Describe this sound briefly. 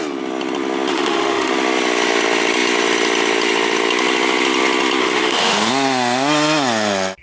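Gas chainsaw cutting through thick tree wood, revving up and dropping in pitch under load again and again.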